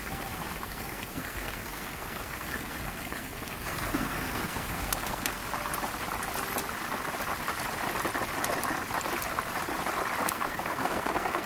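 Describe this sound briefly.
Coated chicken pieces deep-frying in hot oil in a pan: a steady, dense sizzle and crackle with scattered sharp pops of spitting oil.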